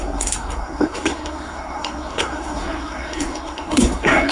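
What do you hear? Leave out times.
A few sharp knocks and cracks as a knife is jabbed into a durian's spiky husk to split it open.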